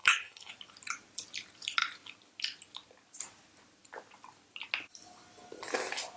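Close-up wet chewing and lip smacks of soft fruit jelly, a quick run of short squishy clicks. Near the end comes a longer slurp as jelly is sucked straight from a small plastic cup.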